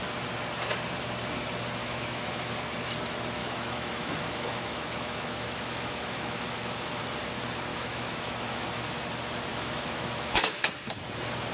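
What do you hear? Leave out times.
A corrugated four-bottle wine shipping box with a honeycomb insert, released from a drop tester, hits the floor plate with a sharp thud and a couple of quick knocks as it bounces and settles.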